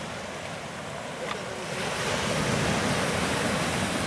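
Sea waves breaking and washing over a beach of large stones, the surge growing louder about two seconds in.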